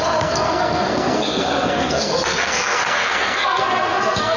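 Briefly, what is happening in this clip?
Live basketball game in a large indoor gym: the ball bouncing on the hard court amid players and spectators calling out, with the hall echoing.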